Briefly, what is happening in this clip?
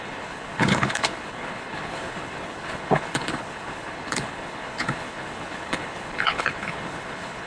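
Small metal engine parts clicking and clinking as they are handled and fitted by hand on a workbench: scattered light clicks.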